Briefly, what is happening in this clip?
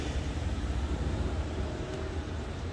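City street traffic.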